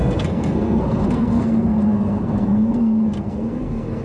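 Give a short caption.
Lamborghini Aventador's V12 heard from inside the cabin at speed, over wind and tyre noise.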